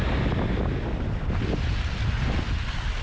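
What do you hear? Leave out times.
A Land Rover 4x4's engine running as it moves along an off-road trail.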